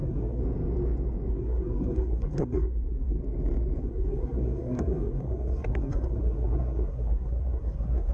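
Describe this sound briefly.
Steady rumble of wind on the microphone and bicycle tyres running on asphalt while riding along a street.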